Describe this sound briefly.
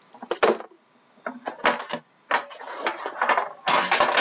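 Rustling of plastic wrapping and sharp clicks and knocks from unwrapping and handling a trading card box and its tin on a wooden desk.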